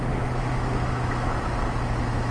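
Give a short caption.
Kawasaki Z400 parallel-twin engine running steadily under way, mixed with wind and road noise picked up by a microphone inside the helmet.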